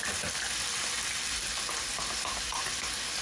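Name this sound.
frying onion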